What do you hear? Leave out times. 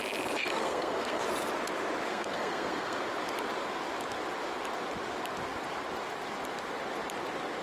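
River current flowing steadily.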